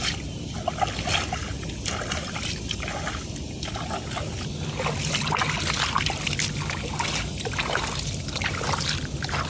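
Shallow river water splashing and sloshing in quick, irregular strokes as a hand scoops it over two landed alligator gar to wash the mud off them.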